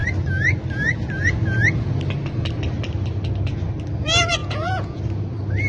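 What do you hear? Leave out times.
Rose-ringed (Indian ringneck) parakeets calling and chattering: short shrill calls that bend up and down in pitch.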